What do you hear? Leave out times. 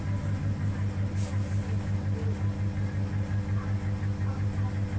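A steady low hum with a fast, even pulse throughout.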